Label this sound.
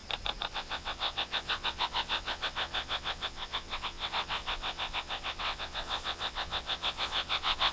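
spirit box app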